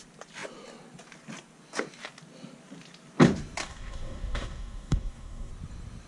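Light clicks and knocks, then a single loud thunk about halfway through, like a pickup truck door being shut. After it comes a low rumble of wind on the microphone, with a couple more knocks.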